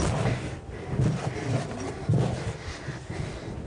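Hands mixing a stiff sweet-bread dough of flour, butter, eggs and sugar in a stainless-steel trough: soft rubbing and squishing with a few dull thumps.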